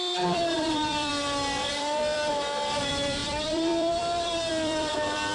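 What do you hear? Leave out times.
Dremel rotary tool with a cutting wheel running and cutting into aluminum gutter. Its high motor whine sags in pitch and recovers several times as the wheel bites and eases off, over a gritty grinding hiss.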